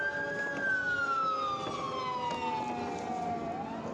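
Fire truck siren wailing: a slow rise that peaks about half a second in, then a long fall over about three seconds before it starts rising again near the end.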